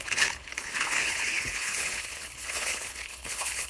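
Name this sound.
packaging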